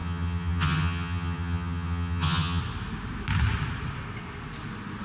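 A basketball bouncing three times on the court, irregularly spaced, each bounce a sharp thud with a short echo in a large hall, over steady background noise.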